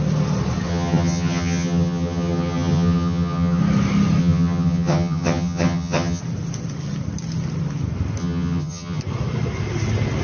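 Steady low hum of road traffic and idling vehicle engines, with paper wrappers rustling and four quick sharp clicks a little past halfway.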